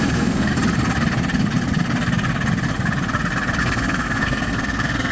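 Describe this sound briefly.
CP 1400-class English Electric diesel locomotive pulling away under power.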